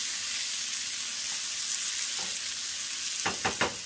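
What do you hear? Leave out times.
Green beans, mushrooms and chopped garlic sizzling steadily in a nonstick frying pan while being stirred with a wooden spoon.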